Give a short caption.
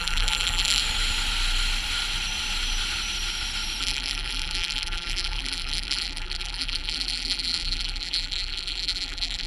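Volvo FH16 700 truck's 16-litre straight-six diesel running at road speed, a steady drone with road and tyre noise on a snowy road.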